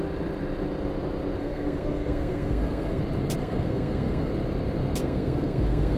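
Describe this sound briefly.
KTM Duke 250's single-cylinder engine running steadily at cruise, with wind noise on the onboard microphone.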